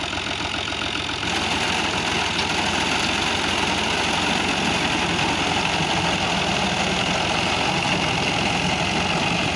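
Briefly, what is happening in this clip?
Al Ghazi tractor's diesel engine running steadily as it drives a front-mounted reaper cutting wheat.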